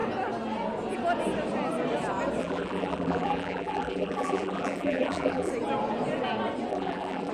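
Chatter: several people talking at once in a large hall, with voices close to the microphone over a general hubbub of the crowd.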